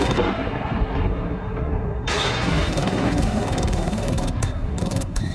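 A noisy rumble, strongest in the low end, that swells at the start and again about two seconds in.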